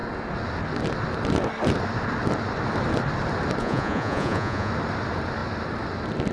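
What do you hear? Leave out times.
Wind rushing over the onboard camera of a Multiplex Easy Star RC plane.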